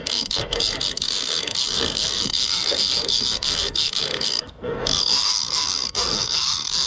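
Line-counter trolling reel being cranked fast, its gears and clicker ratcheting steadily as line is reeled in. The cranking stops briefly about four and a half seconds in, then picks up again.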